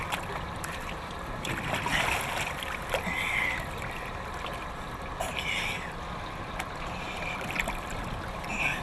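Water sloshing and splashing at the side of a boat where a large goliath grouper is held in the water, with a few short splashes over a steady low background rush.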